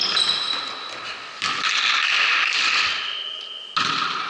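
Volleyball rally in a reverberant sports hall: several sharp slaps of hands and arms striking the ball, two of them in quick succession a little under one and a half seconds in and the last about three and a half seconds in, with high squeaks of sneakers on the court floor between them.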